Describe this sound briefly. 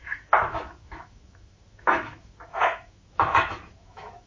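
Wooden ball-headed pins being pushed one at a time into the holes of a wooden pegboard: about a dozen short wooden knocks and taps at irregular spacing.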